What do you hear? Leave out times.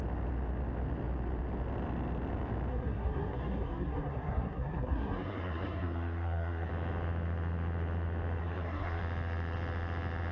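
Paramotor engine and propeller running steadily in flight.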